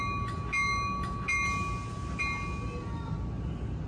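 Amtrak Capitol Corridor train's bell ringing in slow, even strokes, about one every three-quarters of a second. The last stroke, about two and a half seconds in, is weaker, and then the bell stops, leaving a low rumble.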